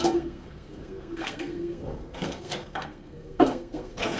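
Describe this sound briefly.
Kitchen pots, bowls and utensils being handled, knocking and scraping against each other and the table.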